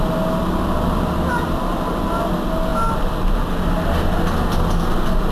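Heuliez GX 127 city bus's diesel engine idling steadily while the bus stands at a stop.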